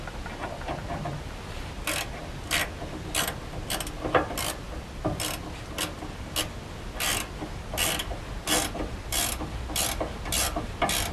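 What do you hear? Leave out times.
Hand ratchet wrench working a nut on a car's front suspension.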